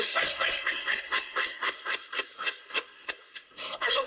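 High-pitched giggling laughter, a quick run of short pulses at about five a second.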